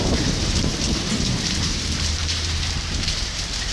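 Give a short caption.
Hailstones and rain falling on concrete pavement: a steady patter with many small sharp ticks of pellets striking.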